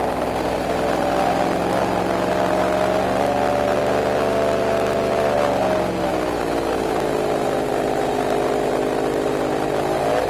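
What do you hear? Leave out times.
Airboat's engine and air propeller running under way, with a steady pitched drone.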